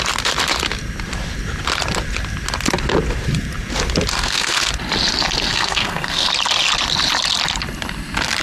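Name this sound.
rustling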